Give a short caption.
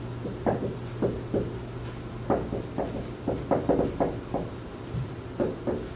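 Marker writing on a whiteboard: a quick run of short squeaks and scratches, one per stroke of the handwriting.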